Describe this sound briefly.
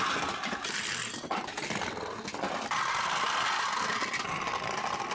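Toy ambulances rolling down a wooden ramp track, their wheels rumbling and rattling on the wood, with short breaks between runs.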